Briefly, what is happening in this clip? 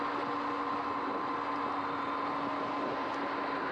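Sur-Ron X electric dirt bike cruising at a steady speed: a steady electric motor whine over a constant rush of tyre and wind noise.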